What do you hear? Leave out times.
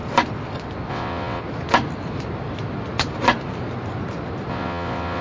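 A series of sharp knocks or clacks over a steady background hiss.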